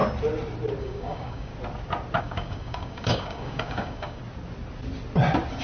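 Plastic clicks and knocks of cables and plugs being handled and pushed into the back of a broadband router, with one sharp click about halfway through and a cluster of knocks near the end.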